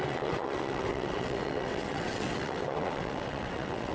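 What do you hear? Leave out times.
JR Kyushu 817 series electric train pulling out and accelerating.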